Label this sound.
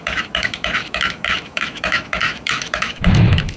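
spoon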